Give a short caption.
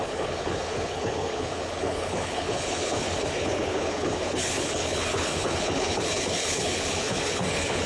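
A freight train's lead diesel locomotives approaching around a curve and passing close by, engines and wheels rumbling over the rails.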